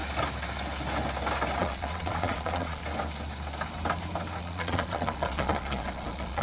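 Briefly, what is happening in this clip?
Heavy dump truck's diesel engine running steadily.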